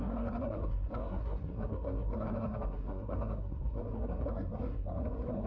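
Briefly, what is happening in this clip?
Arrow Dynamics steel roller coaster train climbing a chain lift hill: the lift chain rumbles and clanks steadily under a running series of clicks from the anti-rollback ratchet.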